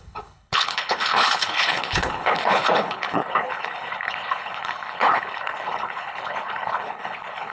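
Water boiling hard in a saucepan, bubbling steadily, with a louder crackly stretch from about half a second in. About four and a half seconds in comes a single sharp clink from the pan's lid.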